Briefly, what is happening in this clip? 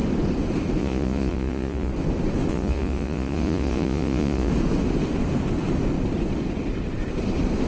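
Airflow buffeting the camera microphone during a tandem paraglider flight: a steady, loud, low rushing of wind.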